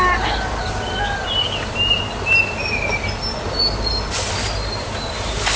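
Small birds chirping, many short high calls through the middle. Right at the start a short rising cry with overtones, and near the end two brief rustling knocks.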